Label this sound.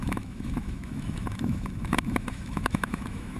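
banana boat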